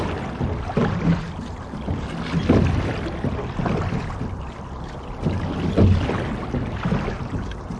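Water rushing and splashing along the hull of a sculling boat under way, swelling in a rhythm about every three seconds with the rowing strokes.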